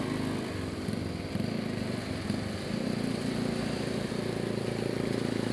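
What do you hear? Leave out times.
Vespa scooter engine running on the move, its pitch shifting with the throttle, over wind and road noise.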